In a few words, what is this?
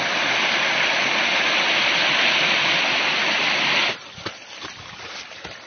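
waterfall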